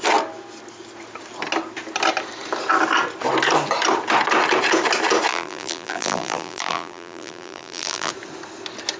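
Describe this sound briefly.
Plastic housing of a Mercedes W123 heater box being handled and fitted together: bursts of rapid clicking and scraping, plastic rubbing on plastic, repeated several times.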